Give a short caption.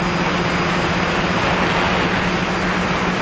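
Electric motors and propellers of a small multirotor drone, heard from its onboard camera, with a steady whine-hum.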